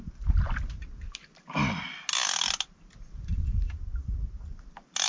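Accurate Valiant 600NN conventional reel worked under heavy load against a big fish: two short rasping bursts from the reel, each about half a second long, a little over two seconds in and again near the end, over low rumble from handling the rod.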